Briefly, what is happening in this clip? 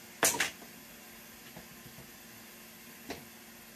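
Scattered light clicks and knocks of tools and a laptop motherboard being handled on a repair bench.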